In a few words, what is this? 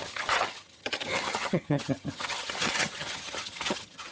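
mailing bag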